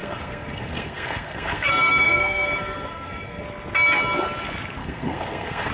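A bell is struck twice, about two seconds apart, each strike clanging and then ringing out slowly, over a steady hiss of wind and surf.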